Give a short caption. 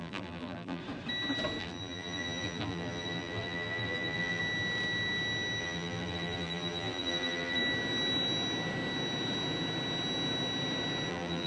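Freightliner M2 diesel engine running, heard from inside the cab.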